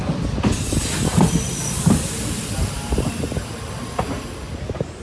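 Coach wheels of the Pamani Express knocking irregularly over rail joints and points, with a steady rumble, heard from an open carriage door. A high hiss comes in about half a second in and fades near the end, and the knocks grow quieter toward the end.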